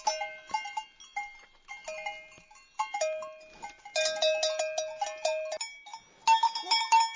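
Cowbells on cattle clanging irregularly as the animals move. Two spells of faster, louder clanging come about four and six and a half seconds in.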